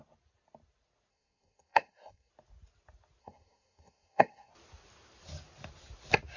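Kitchen knife chopping green chili peppers on a wooden cutting board: scattered sharp knocks of the blade striking the board, three of them much louder and about two seconds apart. In the second half a faint steady hiss comes in, and the last loud knock falls as the knife goes through a lemon.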